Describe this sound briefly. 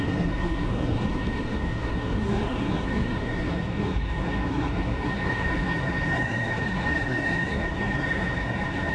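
Airbus A321 jet engines at takeoff thrust, heard from inside the cabin: a loud, steady roar with a high whine, over a deep runway rumble.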